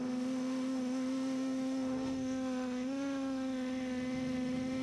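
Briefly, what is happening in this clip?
Quadcopter's electric motors and propellers humming steadily in flight, heard close up from its on-board camera.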